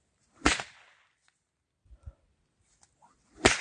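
A long pecut whip cracked twice, about three seconds apart: two sharp cracks, the second near the end.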